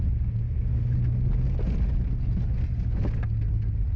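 Car engine droning steadily inside the cabin while driving over a rough, muddy dirt track, with scattered knocks and rattles from the bumps, most of them around the middle.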